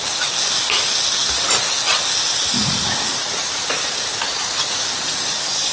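Beef chuck steaks sizzling on a flat-top griddle, a steady hiss, with a few sharp taps of a knife on a wooden cutting board as cooked meat is cut.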